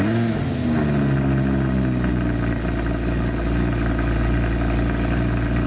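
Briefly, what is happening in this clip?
Audi R8 V10 Spyder's 5.2-litre V10 cold-starting through its stock exhaust.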